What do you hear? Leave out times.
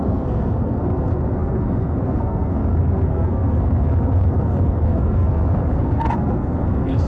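Police cruiser's engine and tyre-and-wind noise heard from inside the cabin during a pursuit at about 100 mph, easing toward 80 mph: a loud, steady low rumble with a hum, with scattered short clicks.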